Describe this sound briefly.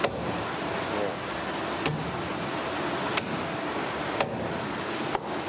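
Heavy cleaver chopping through a large grouper on a plastic chopping board.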